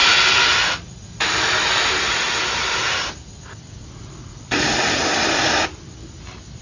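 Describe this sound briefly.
Siphon-feed airbrush spraying touch-up paint in short passes.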